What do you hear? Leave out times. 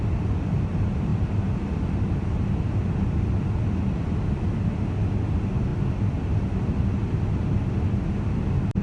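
Steady low rumble of a Boeing 787-9's cabin in cruise, the engine and airflow noise heard from a seat inside.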